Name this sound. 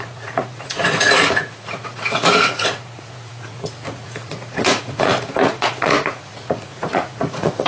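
Christmas ornaments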